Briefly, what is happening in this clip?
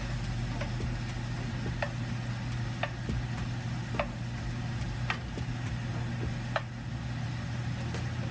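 Shrimp frying in a pan: a steady sizzle over a constant low hum.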